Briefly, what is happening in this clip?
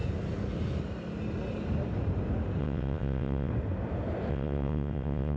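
Motorcycle ride heard from the rider's own bike: a steady engine drone mixed with wind and road noise.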